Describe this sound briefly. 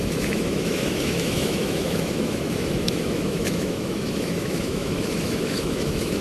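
Steady low rumble of floodwater pouring through a weir's sluice gate, mixed with wind buffeting the microphone.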